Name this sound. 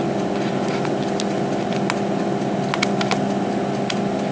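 clicks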